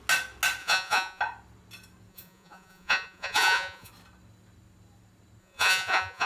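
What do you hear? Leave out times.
Ceramic plates clinking and knocking against each other as they are slotted into a plastic dish rack.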